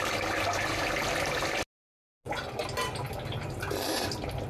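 Meat masala sizzling in an aluminium cooking pot, a dense crackling hiss. After a cut, water bubbling in the pot with scattered small clicks and a brief louder swell near the end.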